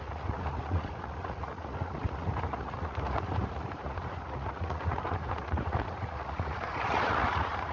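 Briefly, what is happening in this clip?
Wind buffeting the microphone at a car's open window over the steady low rumble of tyres rolling on a cobblestone road.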